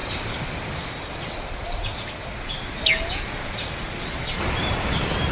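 Spring forest ambience: small birds chirping over a steady outdoor hiss, with one quick rising call a little after two and a half seconds in.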